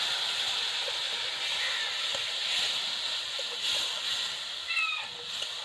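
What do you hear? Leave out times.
Water poured into a hot wok of frying onion, tomato and spice paste, hitting the oil with a sudden loud hiss and sizzle that slowly dies down.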